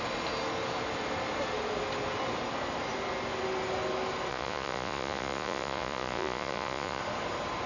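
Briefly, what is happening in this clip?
Stationary Seoul Line 1 electric commuter train running steadily at the platform.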